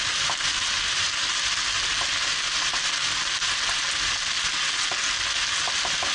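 Chopped vegetables and chickpeas sizzling steadily in oil in a frying pan, with a few faint light clicks scattered through.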